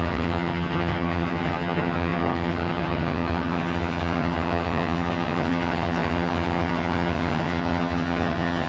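KAMAZ truck engine running steadily, a low, even rumble.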